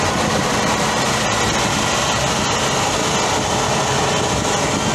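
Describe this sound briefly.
Steady road noise of a car driving at speed along a highway: tyre and engine noise with no distinct events.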